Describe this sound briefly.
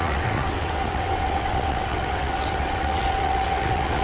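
Semboku Rapid Railway 3000 series electric train running, heard from inside the passenger car: a steady whine from the drive holding almost level and creeping slightly higher, over a low rumble of wheels on the rails.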